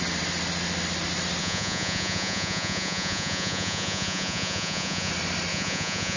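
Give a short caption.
Sawmill band saw running steadily with a constant low hum and a high hiss.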